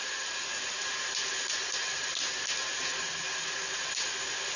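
Whole cinnamon, cloves and cardamom frying in hot oil in a pan: a steady sizzle with about six sharp pops scattered through it.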